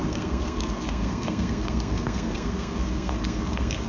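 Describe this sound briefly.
Siamese cat licking a strawberry: faint, irregular little wet clicks of its tongue, over a low steady room hum.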